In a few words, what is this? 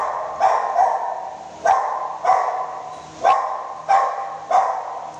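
dog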